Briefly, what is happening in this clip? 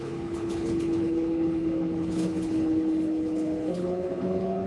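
Kintetsu 1252 series electric train pulling away.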